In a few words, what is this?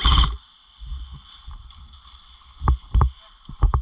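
airsoft gun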